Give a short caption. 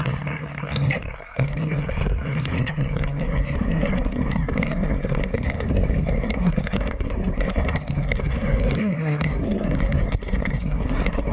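Constant low wind rumble and buffeting on a fork-mounted camera riding on a mountain bike, mixed with tyre and trail rattle as the bike rolls over dirt and sand.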